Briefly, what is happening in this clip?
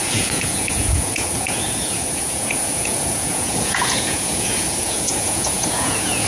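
Steady high-pitched drone of insects.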